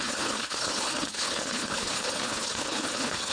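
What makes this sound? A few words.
welder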